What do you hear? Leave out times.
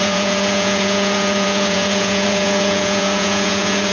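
Electric feed mill running steadily, grinding grain into meal: a loud, even hum with a constant tone.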